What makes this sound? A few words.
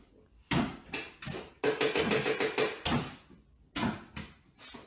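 dog paws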